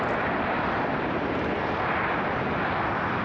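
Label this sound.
jet airliner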